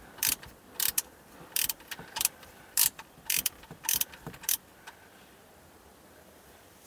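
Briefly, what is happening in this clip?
Ratchet clicking in irregular bursts as a 17mm socket on a ratchet backs out a stiff sump plug from the oil pan.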